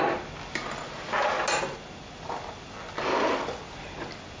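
Wooden spoon knocking and scraping against a glass mixing bowl while stirring mashed banana, sugar and egg: a few separate knocks and scrapes in the first two seconds, then a softer scrape.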